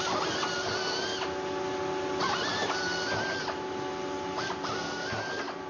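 Pneumatic air drills drilling through pilot holes in the aluminium wing skin into the wing spar. There are three runs of about a second each, and each begins with a whine that rises as the drill spins up.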